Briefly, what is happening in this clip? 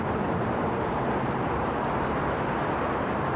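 Steady city traffic noise from cars driving along a busy avenue.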